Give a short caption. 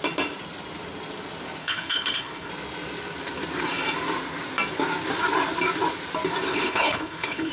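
A metal spoon clicking and scraping against a plate as red chilli and turmeric powder are scraped off.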